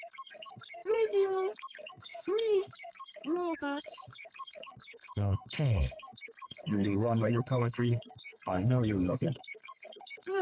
Hong Kong art center, RadioFreeRobots, R.A.M.pkg